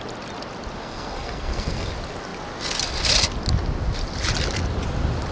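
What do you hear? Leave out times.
Seawater sloshing around the legs in the shallows as a long-handled perforated metal sand scoop is driven into the sandy bottom and lifted out, sandy water draining through its holes. A few short knocks and splashes stand out.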